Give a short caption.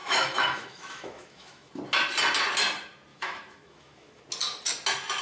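Fresh steel weld beads being cleaned by hand.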